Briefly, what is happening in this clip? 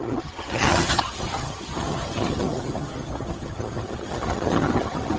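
Snowboard sliding and carving down loose, tracked snow: a continuous rough hiss that swells several times as the board turns, with wind buffeting the microphone.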